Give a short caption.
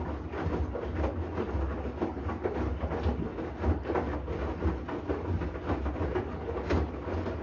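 Haier HW80-B14979-S front-loading washing machine in its wash cycle: the drum tumbles wet laundry, with water sloshing and small knocks.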